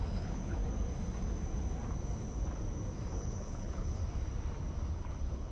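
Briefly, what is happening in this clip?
A train passing out of sight with a steady low rumble.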